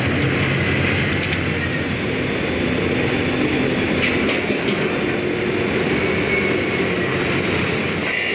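Drilling rig machinery running while tripping pipe: a steady, loud mechanical din as the traveling block moves up the derrick. A cluster of sharp metal clanks and rattling comes in the last couple of seconds.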